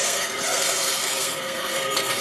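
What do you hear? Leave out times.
A power tool working wood.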